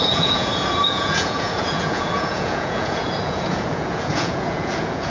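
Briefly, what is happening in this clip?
A long freight train of GBRf open box wagons rolling slowly past, with a steady rumble of wheels on rail.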